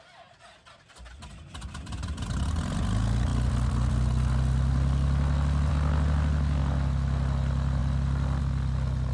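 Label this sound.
aircraft engine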